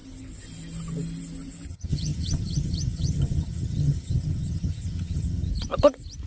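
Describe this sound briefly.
Outdoor ambience at a lakeshore.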